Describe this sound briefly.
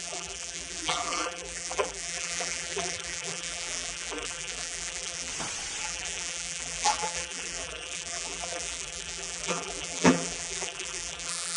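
Pieces of masala-coated wallago catfish frying in oil on a flat pan, with a steady sizzle.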